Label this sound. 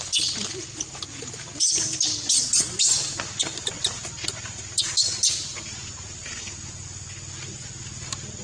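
baby monkey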